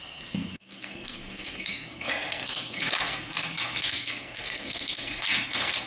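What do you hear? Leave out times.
Irregular crinkling and rustling of something being handled, dense and crackly, over a faint steady hum.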